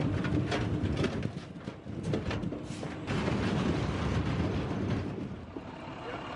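Dump truck tipping its bed and unloading large boulders: the engine runs while the rocks slide and tumble out in a long rumbling clatter full of knocks. It eases off about five and a half seconds in.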